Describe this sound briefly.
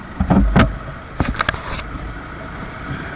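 Suzuki Gixxer's single-cylinder engine running steadily at low road speed on a rough road.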